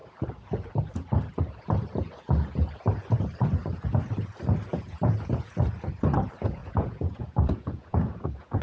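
Horse's hooves clopping at a walk, a steady run of knocks about three a second, louder from about half a second in.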